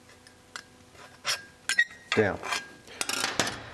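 Light metal taps and clinks from a steel square and scribe handled against a painted sheet-steel engine air guide. About three seconds in comes a short, dense scratching as the scribe is drawn along the metal to mark a cutting line.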